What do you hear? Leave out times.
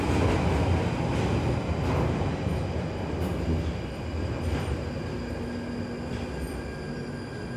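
A London Underground Northern line 1995-stock train running into the platform and braking.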